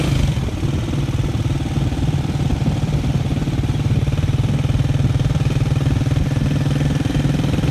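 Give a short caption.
Motorcycle engine running at a steady cruising speed.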